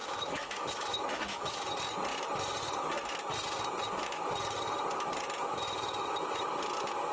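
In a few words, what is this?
stationary engine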